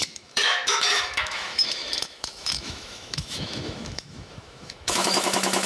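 A short burst of compressed air hissing from a blow gun, then clicks and knocks of handling. About four and a half seconds in, the air pump of an air-over-hydraulic jack starts with a steady, rapid pulsing, driving the jack to press a cast iron valve sleeve out of the cylinder.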